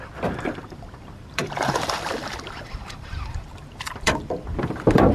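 A hooked smallmouth bass splashing at the surface beside an aluminum boat as a landing net goes into the water. Sharp knocks of gear against the metal hull come a few times, the loudest about five seconds in.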